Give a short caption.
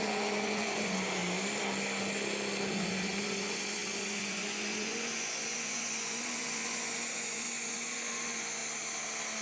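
International-bodied modified pulling tractor under full power during a pull, a steady drone with a high whine on top that falls slowly in pitch.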